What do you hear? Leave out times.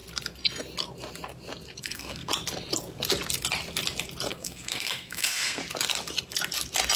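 Langoustine shells crackling and snapping as they are twisted and peeled apart by hand, in bursts of quick clicks, with biting and chewing of the tail meat. The langoustines are not fully thawed, so the meat is hard to pull out of the shell.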